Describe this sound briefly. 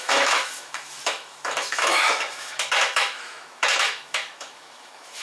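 Stacked cast-iron plates on heavy plate-loaded dumbbells clinking and clanking against each other and the handles, a run of irregular sharp metal knocks as the dumbbells are pressed.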